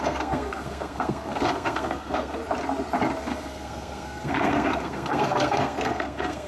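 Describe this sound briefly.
Hydraulic excavator at work: its engine runs with a steady low hum while the bucket scrapes and clatters through soil and stones.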